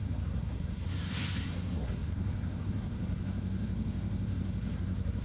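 Can-Am ATV engine idling steadily with a fast, even pulse. A brief hiss comes about one and a half seconds in.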